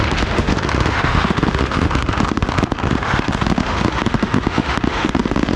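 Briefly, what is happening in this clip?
A continuous barrage of firework explosions at a Kerala temple fireworks display (vedikkettu). The blasts come so thick and fast that they merge into one dense, unbroken roll.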